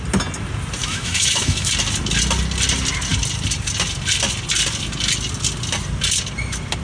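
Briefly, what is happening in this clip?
Crunchy Kurkure corn snacks being shaken and tossed in a large steel vessel to coat them with masala.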